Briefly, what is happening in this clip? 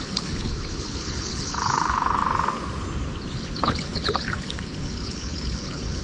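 Still-water wetland ambience: a short call repeated several times, high chirping birdsong, and a few sharp knocks.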